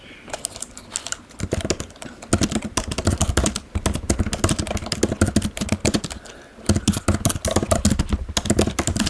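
Typing on a computer keyboard: a fast, faint run of key clicks broken by a few short pauses while a line of text is entered.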